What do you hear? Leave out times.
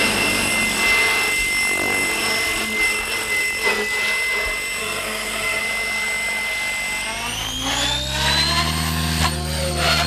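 Align T-REX 700X electric RC helicopter.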